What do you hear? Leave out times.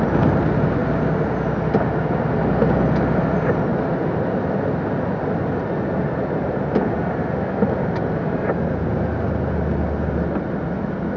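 A MAN TGS 26.320 lorry's six-cylinder diesel engine running under way, heard from inside the cab, with steady road and tyre noise.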